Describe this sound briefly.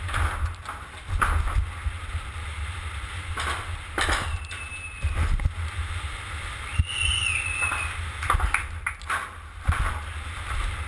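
Downhill mountain bike descending at speed: wind buffets the bike-mounted camera's microphone with a steady low rumble, with tyre noise and frequent sharp knocks and rattles over bumps and ramps, and a few brief high squeals.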